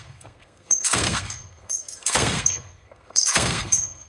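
Heavy machine gun fire: four loud reports roughly a second apart, each followed by a rolling echo.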